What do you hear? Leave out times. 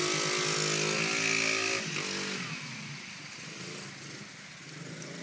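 A 50cc pit bike engine revving in repeated surges, its pitch climbing and falling again and again.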